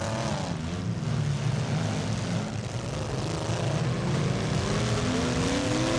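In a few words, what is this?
car engine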